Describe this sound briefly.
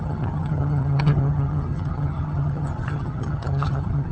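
Steady low outdoor rumble with a low hum, and a few faint clicks from the plastic fence mount being handled and adjusted on a chain-link fence.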